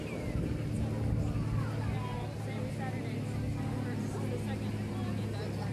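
An engine running steadily with a low, even hum, under the chatter of people talking.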